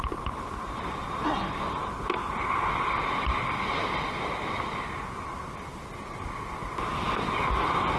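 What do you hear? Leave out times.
Rustling and knocking of paragliding gear against the camera, over a steady rush of wind, while the wing is launched and the pilot takes off.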